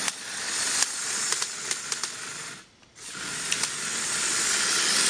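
Lego Technic tracked tank driving on carpet: a hissing whir from its Power Functions XL drive motor and gearing, with sharp clicks from the plastic tracks. It cuts out briefly about halfway through, then comes back and grows louder.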